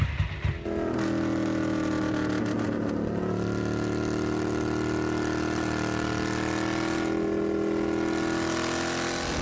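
Ducati bevel-drive V-twin motorcycle running at steady revs under way, heard from the rider's seat, its note holding nearly one pitch for about eight seconds. Near the end it gives way to a rougher, noisier engine-and-wind sound.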